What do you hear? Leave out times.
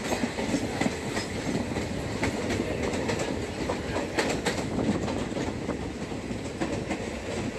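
Passenger train running along the line: a steady rumble of wheels on rail with scattered clicks over the rail joints.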